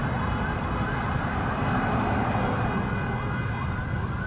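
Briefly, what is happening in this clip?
Police vehicle sirens sounding over street traffic.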